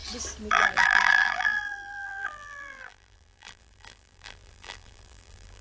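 A rooster crowing once, a long cock-a-doodle-doo whose pitch falls at the end, followed by a few light clicks.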